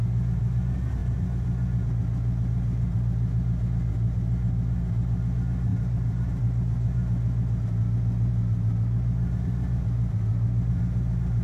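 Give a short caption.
1986 Corvette's 5.7-litre V8 idling steadily through a Borla cat-back stinger exhaust, a deep, even exhaust note.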